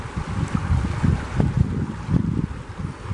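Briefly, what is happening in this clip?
Shallow river riffle running over stones: a steady rush of moving water.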